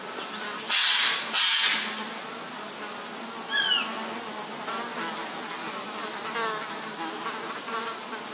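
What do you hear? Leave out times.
Forest ambience of steady buzzing insects, flies or bees, with faint scattered bird chirps.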